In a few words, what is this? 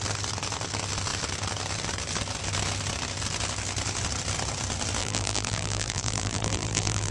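drag racing engine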